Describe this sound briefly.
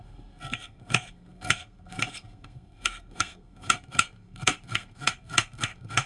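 Kitchen knife chopping on a bamboo cutting board.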